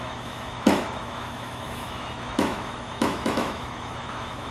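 Spirit box radio sweep during a pause for answers: a few short, sudden bursts of radio static and fragments, each falling in pitch, over a faint steady hum.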